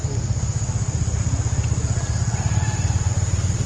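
Outdoor ambience: a steady high-pitched insect drone over a continuous low rumble.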